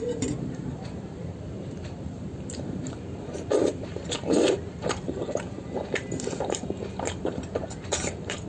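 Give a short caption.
A person chewing and biting fried kachori dipped in potato curry, with frequent short crunches and mouth clicks at an irregular pace.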